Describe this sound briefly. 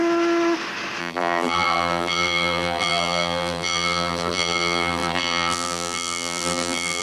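Steam locomotive chuffing and blowing its whistle.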